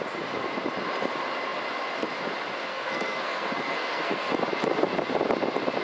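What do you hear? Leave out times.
The twin General Electric CF6-80E1 turbofans of an Airbus A330-300 running at takeoff thrust during the takeoff roll: a steady, continuous jet noise with a thin, steady whine above it.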